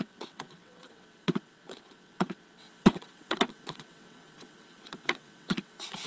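Computer keyboard keystrokes and clicks while numbers are typed into a form: single sharp taps, irregularly spaced about half a second to a second apart, with a couple of short soft hisses near the end.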